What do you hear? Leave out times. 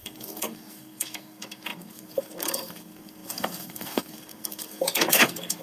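Screwdriver tip clicking and scraping against the Ridgid R4512 table saw's cast-iron trunnion and sheet-metal cross member as it is worked into place to lever the blade carriage.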